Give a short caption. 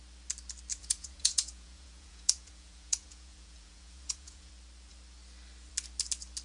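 Computer keyboard keystrokes in short bursts separated by pauses, as account numbers and amounts are typed in, over a faint steady electrical hum.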